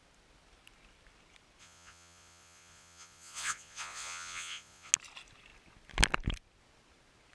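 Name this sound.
water splashing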